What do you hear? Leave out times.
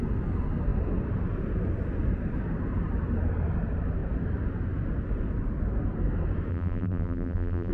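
City street ambience: a steady low rumble of road traffic, with no single event standing out.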